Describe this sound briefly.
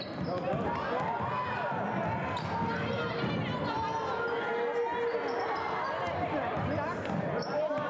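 Basketball game in a gymnasium: a ball dribbling on the hardwood court, with a steady mix of spectators' voices and shouts echoing in the hall.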